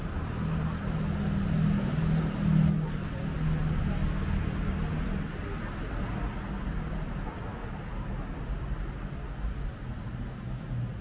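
City street traffic: a bus and cars driving past with a low engine rumble, loudest about one and a half to two and a half seconds in, then easing to a steadier background traffic hum.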